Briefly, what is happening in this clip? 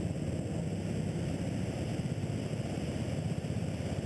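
Petrol go-kart engines running together in the pit lane, a steady, loud mixed drone with no single engine standing out.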